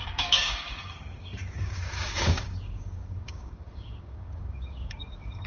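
Wire grates of a Weber kettle grill being handled and set on the kettle bowl: a few scattered knocks and metal rustles, over a low steady rumble.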